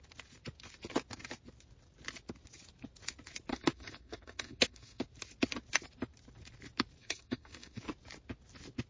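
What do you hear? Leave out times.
Sleeved photocards being slid out of plastic binder pockets and set down in stacks on a table: a steady, irregular run of light plastic clicks, taps and rustles.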